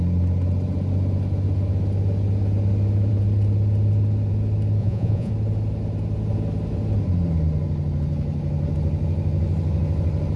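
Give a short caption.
The engine of an ADL Enviro400 double-decker bus with a blown exhaust, heard from inside the bus.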